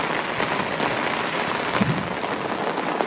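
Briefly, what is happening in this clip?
Steady medium-to-heavy rain falling on a wet dirt track and grass, growing slightly louder over time.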